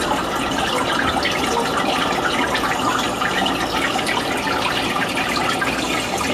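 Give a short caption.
Water trickling and bubbling steadily, a continuous wash of small splashes with no single event standing out.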